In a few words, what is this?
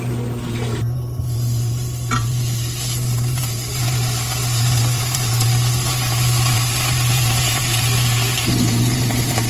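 frying meat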